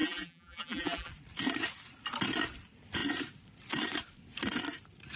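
Hoe blade chopping into stony soil covered in dry bamboo leaves, about eight strikes at an even pace of a little more than one a second, each a short hit with a light clink.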